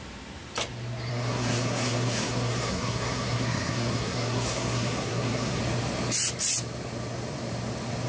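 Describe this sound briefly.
Steam pressing equipment for a hose-fed industrial steam iron runs with a steady hum and hiss while a suit jacket hem is pressed.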